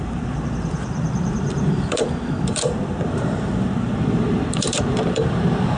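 Bolt of a CZ .17 HMR rifle being worked between shots: sharp metallic clicks, two a little over one and a half seconds in, then three in quick succession about four and a half seconds in.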